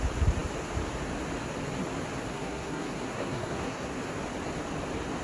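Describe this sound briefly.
Waterfall pouring over a rock cliff into a plunge pool: a steady rushing of falling water.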